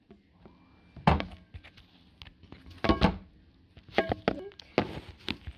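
Handling noise on a phone microphone: a string of irregular sharp knocks and taps as the phone is moved and bumped.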